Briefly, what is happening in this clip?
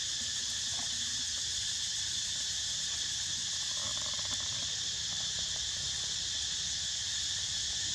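Steady chorus of insects in forest: a continuous high buzzing drone in several layered pitches that never lets up, over a low hum.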